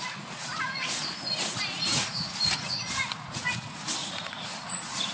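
Footsteps swishing through long grass at a walking pace, a few steps a second, with faint voices in the distance.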